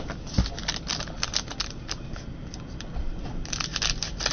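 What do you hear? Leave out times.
Scissors cutting open shiny trading-card pack wrappers, with the wrappers crinkling as they are handled.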